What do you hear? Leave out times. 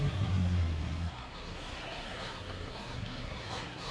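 Toyota Hilux 4x4 engine running steadily under load as the truck crawls over rock.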